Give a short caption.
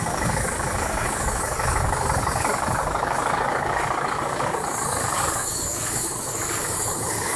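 Zetor tractor engine running steadily, powering a McHale bale wrapper as it wraps a round bale in plastic film.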